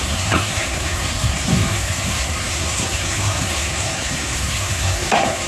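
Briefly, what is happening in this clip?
Sacred homam fire crackling and sizzling with a steady hiss.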